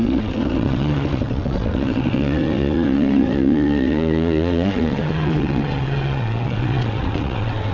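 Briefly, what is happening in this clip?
KTM dirt bike engine running under riding load, its revs rising and falling with the throttle.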